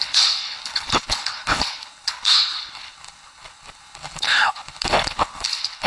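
Computer keyboard being typed on slowly: a few sparse, irregular key clicks, the loudest about half a second and two seconds in.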